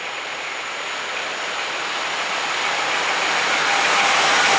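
EP07 electric locomotive hauling a passenger train as it approaches, a steady rushing noise that grows louder throughout.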